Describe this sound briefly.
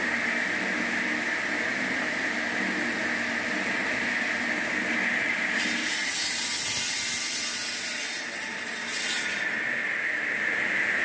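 Workshop-built stone cutting machine with a large water-cooled diamond blade sawing blocks of volcanic stone.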